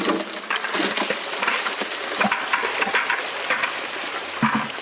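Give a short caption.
Water rushing through a Gold Hog Mini highbanker sluice while gravel and stones clatter in its metal hopper and classifier screen.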